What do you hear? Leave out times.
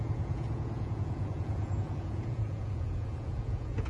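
A 2009 Peterbilt semi tractor's diesel engine running, heard inside the cab as a steady low drone.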